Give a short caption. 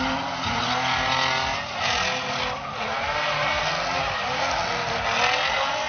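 Two drift cars in a tandem run, their engines revving hard, the pitch rising and falling as they slide, over continuous tyre squeal.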